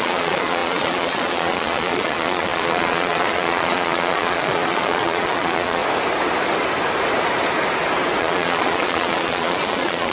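Shallow, fast-flowing river rushing over a rocky bed in whitewater riffles: a steady, unbroken rush of water.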